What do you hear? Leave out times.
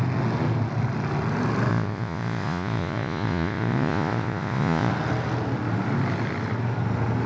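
Demolition derby pickup trucks' engines running and revving hard, with a few metal crashes as the trucks ram each other.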